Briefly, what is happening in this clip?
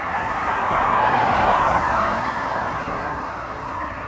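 Jet airliner engines at taxi power from an Air France Boeing 777-300 and a narrow-body jet passing each other on the taxiway.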